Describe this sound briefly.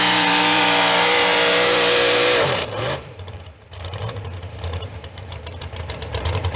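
Modified pulling pickup trucks running flat out while dragging a pulling sled.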